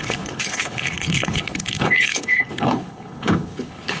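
Car keys jangling with handling noise, two short high beeps about two seconds in, then a sharp click about three and a half seconds in as a car door is opened.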